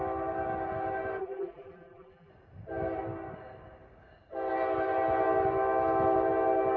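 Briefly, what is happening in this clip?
Norfolk Southern diesel locomotive's air horn.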